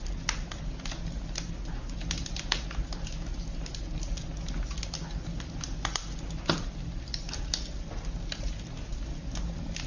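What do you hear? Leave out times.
Firewood burning in a brick fireplace, crackling and popping with frequent sharp snaps, a few louder pops standing out, over a low steady rumble.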